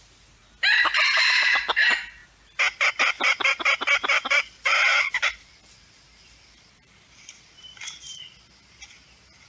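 Red junglefowl rooster calling loudly: a crow about half a second in, then a rapid run of about ten short clucking notes and one brief final burst. A small bird whistles faintly near the end.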